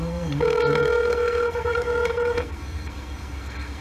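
Ringback tone of an outgoing phone call, heard through a smartphone's speaker. One steady ring about two seconds long starts about half a second in and then cuts off, as the call rings at the other end.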